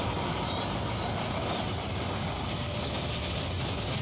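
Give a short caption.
Steady running noise inside a Manila LRT Line 1 light-rail car in motion between stations, with people talking in the carriage.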